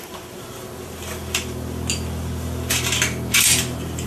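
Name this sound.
handgun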